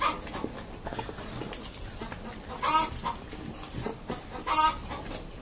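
A chicken clucking faintly: a few short clucks, a quick pair at the start, another pair about halfway, and one more near the end.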